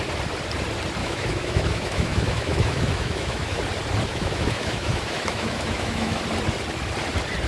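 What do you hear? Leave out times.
Steady rain falling on wet grass and a flooded paved path.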